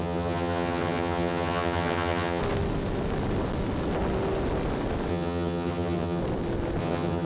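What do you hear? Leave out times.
Wind rushing over a camera mounted on a radio-controlled model airplane in flight, with the plane's motor running underneath.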